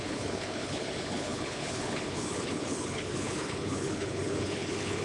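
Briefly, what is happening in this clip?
1997 Komori Lithrone L528 five-colour sheetfed offset press running: a steady mechanical running noise with a constant low hum.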